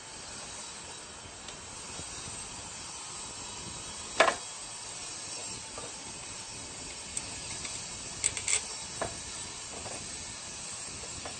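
A few sharp metal clicks and clinks of pliers and small parts handled at a Tecumseh mower engine's carburetor linkage, over a steady background hiss. The loudest clink comes about four seconds in, and a cluster of lighter clicks follows around eight to nine seconds.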